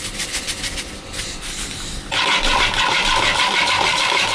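Salt shaken from a shaker over a plastic bowl in quick, even ticks, then from about two seconds in, a spoon stirring and scraping the food in the plastic bowl.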